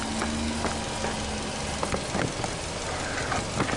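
Subaru Legacy 2.0GT's turbocharged flat-four boxer engine idling with a steady low hum, under a few sharp clicks of footsteps on the tarmac.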